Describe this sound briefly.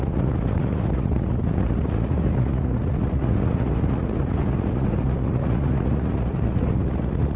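Motorcycle engine and exhaust running at a steady cruise, mixed with a constant rush of wind and road noise, with no revs rising or falling.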